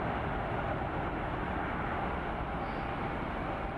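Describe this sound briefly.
Steady jet engine noise from an American Airlines Boeing 777 lining up and starting its takeoff roll.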